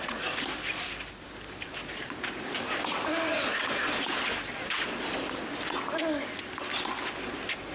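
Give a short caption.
Tennis ball struck back and forth with racquets in a long backhand rally.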